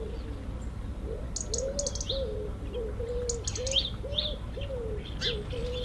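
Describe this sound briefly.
Dense chorus of songbirds singing quick high trills and twitters.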